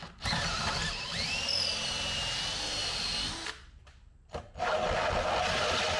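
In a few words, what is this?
power drill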